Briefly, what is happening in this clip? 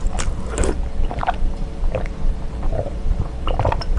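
Close-miked mouth sounds of eating.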